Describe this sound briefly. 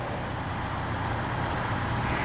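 Hydraulic liftgate pump of an enclosed car-hauler trailer whining steadily.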